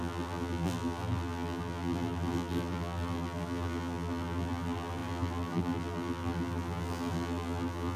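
Steady low hum with an even hiss over it, like a fan or other small machine running, unchanging throughout, with a couple of faint clicks about a half and two and a half seconds in.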